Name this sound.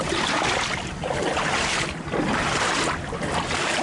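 footsteps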